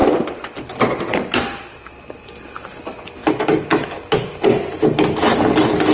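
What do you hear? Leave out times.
Hand ratchet clicking in quick runs as the door latch screws are driven in.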